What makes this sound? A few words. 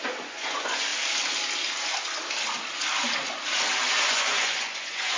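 water tap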